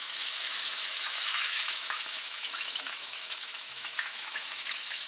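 Battered slices deep-frying in hot peanut oil, about 350 °F, in a cast-iron skillet: a steady sizzle with scattered small crackles.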